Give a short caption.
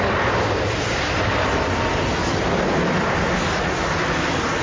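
Boeing 777-300 airliner's twin jet engines at taxi power.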